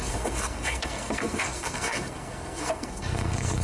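Low steady hum of a boat motor, fading about a second in and returning near the end, with scattered knocks and clicks of handling aboard a small fishing boat while a hooked fish is played on a rod and reel.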